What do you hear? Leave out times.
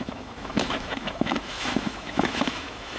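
Folding camp furniture being set up: rustling fabric and a run of sharp clicks and knocks from the metal legs of a camp stool and table, with footsteps on moss and grass.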